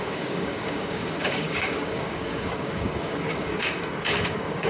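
Sliding window with a mosquito-mesh screen being handled: a string of sharp clicks and knocks from the frame in its track, the loudest about halfway through, over a steady hiss.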